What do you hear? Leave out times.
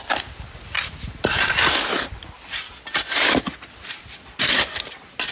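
Steel spade digging into dry, stony soil: a series of irregular strikes and gritty scrapes as the blade bites in and loose earth and gravel crunch and spill.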